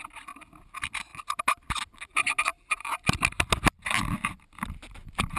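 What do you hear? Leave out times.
Sea kayak paddle strokes dipping and splashing in calm water close to the hull.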